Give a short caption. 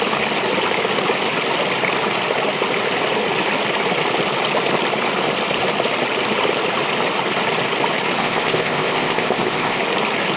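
Shallow creek running over rocks: a steady, even rushing of water.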